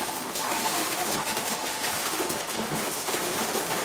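Water from a garden hose spraying onto the evaporator coil of a wall-mounted split AC indoor unit and splashing down, a steady rushing spatter, as the coil is washed.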